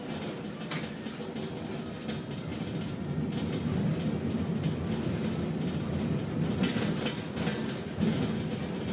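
Container gantry crane machinery running: a steady rumble that grows louder toward the middle, with sharp metallic clicks and clanks, a few of them close together near the end.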